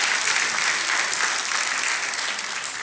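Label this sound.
crowd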